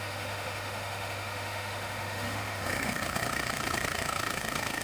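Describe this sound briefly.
Swaraj 834 XM tractor's three-cylinder diesel engine idling steadily.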